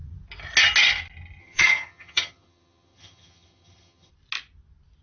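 Metal backdrop-stand poles and parts knocked together and set down on a tiled floor: two loud, ringing metallic clinks about a second in, a third close after, a smaller one, then one faint clink near the end.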